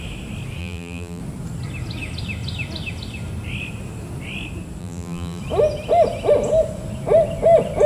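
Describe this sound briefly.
Barred owl hooting.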